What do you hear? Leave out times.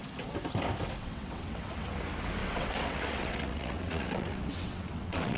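Heavy diesel machinery running with a steady low hum, with several sharp knocks and clatters.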